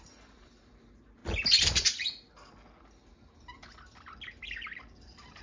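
Budgerigars chirping, with a few short falling chirps about three and a half to four and a half seconds in. Before that, about a second in, comes a loud rustling flutter lasting under a second.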